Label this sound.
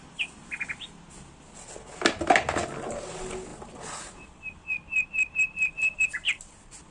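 knife chopping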